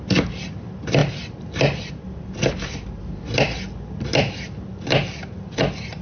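Chef's knife chopping a sweet red pepper on a plastic cutting board: sharp, evenly paced knocks of the blade on the board, about one every three-quarters of a second.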